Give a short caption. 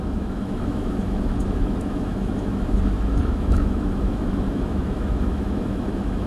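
Steady cabin noise of a moving car: engine and tyre rumble with the air-conditioning blower running, picked up by a windshield-mounted dash cam's built-in microphone. A few faint ticks come through now and then.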